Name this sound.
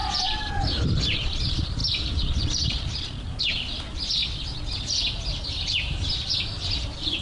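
rooster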